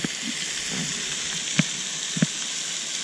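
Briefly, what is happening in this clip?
Fishing rod, line and bobber being handled.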